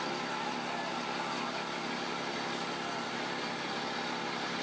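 Bucket truck's engine idling steadily, a constant low hum with no change in speed.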